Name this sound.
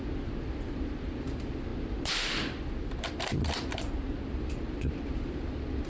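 rifle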